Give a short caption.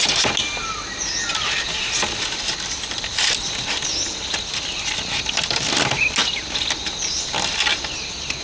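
Small birds chirping outdoors.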